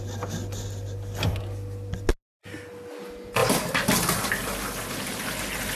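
Water from a newly fitted monobloc kitchen mixer tap running into a stainless steel sink, starting suddenly about three and a half seconds in and running steadily. The tap is being run to test the new fitting. Before it there is a low steady hum with a few faint clicks.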